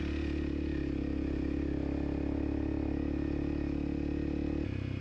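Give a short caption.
Motorcycle engine running steadily while riding, heard from on the bike. The engine note shifts to a new pitch a few times as the throttle or gear changes.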